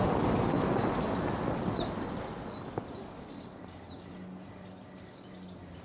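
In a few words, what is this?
wind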